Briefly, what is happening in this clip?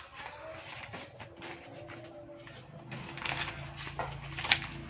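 Thin black plastic polybag being handled and crinkled.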